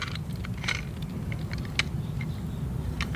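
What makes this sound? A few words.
water splashing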